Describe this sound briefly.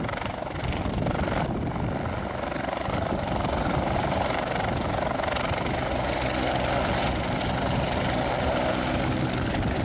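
Bell 430 twin-turbine helicopter hovering low and lifting away, its four-blade main rotor and turbines running at takeoff power in a steady loud rush.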